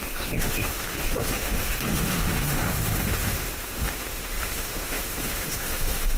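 Wild boars grunting as they forage, with a longer, louder grunt about one and a half seconds in and a few short high squeaks and rustles around it.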